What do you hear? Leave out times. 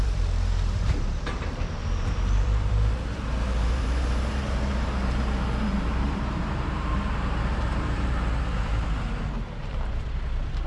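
A JLG 10/55 telehandler's diesel engine running under load, its speed rising and falling several times as the machine drives and lifts.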